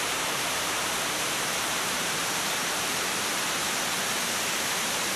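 Steady, even hiss at a constant level, with no engine note in it.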